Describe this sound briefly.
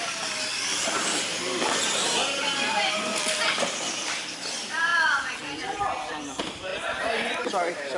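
Radio-controlled monster trucks racing on a concrete floor, their motors and tyres running under people talking in the background, with a few knocks.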